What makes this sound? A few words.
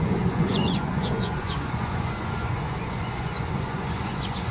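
sparrow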